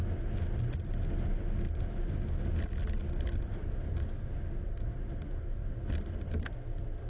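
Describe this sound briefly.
Twin outboard motors of a tow boat running steadily under load, buried in a loud low rumble of wind and rushing water.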